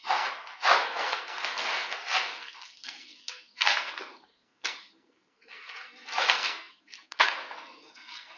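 Electrical wires being pulled through conduit, the cable insulation sliding and rubbing with irregular hissing swishes, pull after pull with short pauses, and a sharp click about three-quarters through.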